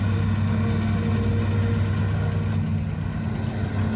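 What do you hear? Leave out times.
Hitachi ZAXIS 210LC long-reach excavator's diesel engine running steadily as the machine works.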